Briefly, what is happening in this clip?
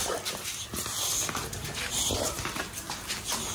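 A boxer and a small black-and-white dog moving about on a tiled floor, their claws clicking on the tiles, with a few soft dog noises.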